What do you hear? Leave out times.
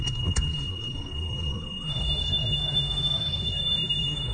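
Multimeter continuity beeper sounding a steady high-pitched tone.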